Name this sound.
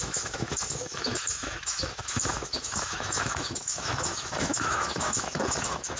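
footsteps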